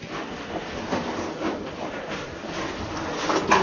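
Footsteps crunching and scuffing over the loose rock and gravel floor of a cave passage, in an uneven run of steps with a louder scrape near the end.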